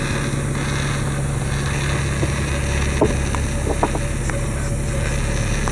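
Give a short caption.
Steady low hum inside a car's cabin.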